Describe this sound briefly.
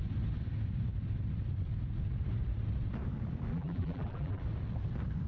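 Piston-engine aircraft droning in a loud, steady low rumble, like a bomber formation overhead.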